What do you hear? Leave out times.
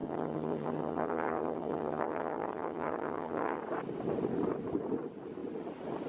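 Wind buffeting the microphone over breaking surf, a loud, steady rushing noise that changes sharply a few times.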